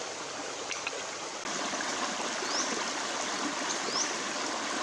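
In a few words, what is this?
stream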